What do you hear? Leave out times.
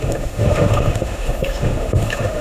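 Underwater sound of spinner dolphins whistling: many faint, short, high upward-sliding whistles throughout, over a low rumble of water moving against the camera with frequent knocks.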